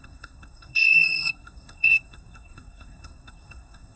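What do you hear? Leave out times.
Lucky FF918-C fish finder beeping in pairs: a longer beep that dips slightly in pitch.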